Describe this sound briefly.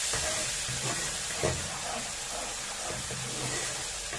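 Ground spice paste sizzling as it fries in hot oil in a wok, stirred with a metal spatula.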